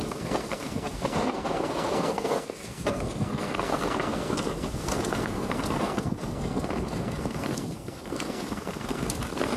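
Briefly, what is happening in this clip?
Wind rushing over the microphone of a mountain bike descending a fast dirt trail, mixed with tyre noise and scattered clicks and rattles from the bike.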